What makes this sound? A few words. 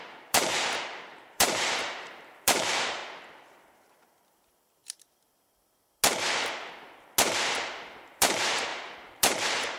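gunshot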